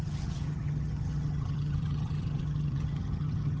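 Outboard motor running steadily, a low even drone with a fast regular pulse.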